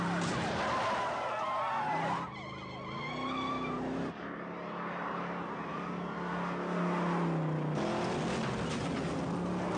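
Car chase: engines revving hard, their pitch climbing and dropping, with repeated tire squeals and skids as the cars slide.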